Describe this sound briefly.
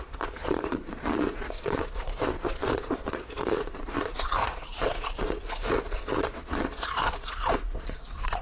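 Crushed clear ice being bitten and chewed.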